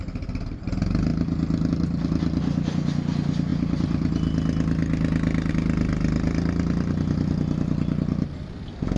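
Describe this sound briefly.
Tractor diesel engines running.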